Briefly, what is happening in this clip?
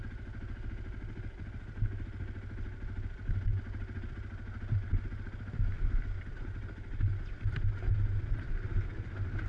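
Dirt bike engine running through a trail ride, with a steady engine note.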